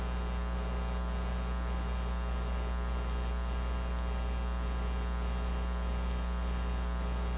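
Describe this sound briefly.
Steady electrical hum and buzz on the broadcast audio line, unchanging throughout, with no rocket or engine sound heard.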